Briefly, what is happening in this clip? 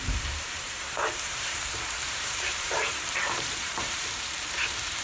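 Diced onion and garlic sizzling in oil in a nonstick skillet.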